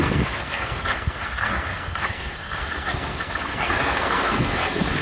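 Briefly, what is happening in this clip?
Skis hissing and scraping over packed snow on a downhill run, in repeated swells as the skis turn, with wind rumbling on the microphone.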